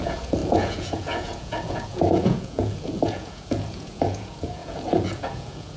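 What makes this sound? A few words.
frying garlic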